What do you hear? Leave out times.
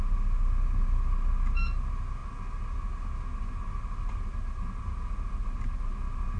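Motor yacht's engines running at slow speed, a steady low rumble with a steady high hum over it, heard from on board.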